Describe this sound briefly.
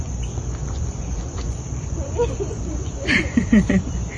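Steady high-pitched drone of insects, crickets or cicadas.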